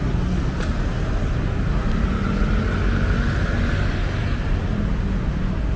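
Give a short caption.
Steady road traffic noise: a dense low rumble of passing vehicles.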